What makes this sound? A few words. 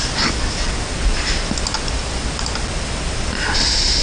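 computer mouse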